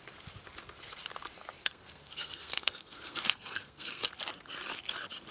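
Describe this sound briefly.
After a faint start, a knife shaving thin curls off a stick of wood in quick, rapid scraping strokes, making fine shavings as tinder to light a fire.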